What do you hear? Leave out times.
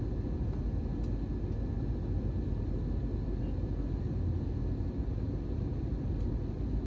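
Steady cabin noise inside an Airbus A320-214 during descent: a deep, even rumble of airflow and the CFM56 turbofan engines, with a faint steady hum on top.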